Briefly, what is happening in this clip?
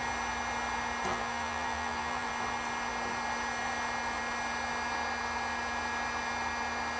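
Electric heat gun running steadily: a constant fan-and-air rush with a steady electrical hum. It is blowing hot air onto old vinyl decals to soften their adhesive so they can be peeled off the sheet metal.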